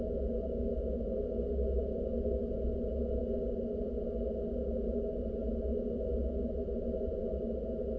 Biliakiemis, Lithuania, dam drone 2
a pair of contact mics and LOM geophone on a fence of the dam